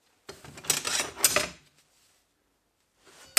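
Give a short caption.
Steel flat-bar offcuts clanking and scraping against one another in a plastic basket as they are pulled out and sorted by hand, in a string of short clattering bursts with pauses between.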